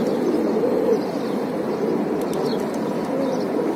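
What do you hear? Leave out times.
A flock of feral rock pigeons cooing in a low, continuous murmur, with scattered wing flaps as birds take off and land.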